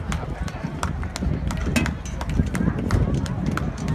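Indistinct chatter of a crowd of people, over a steady low rumble, with many scattered sharp clicks and taps.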